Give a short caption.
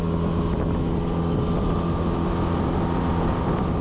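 Small fishing boat's motor running steadily under way, an even drone with water and wind noise over it.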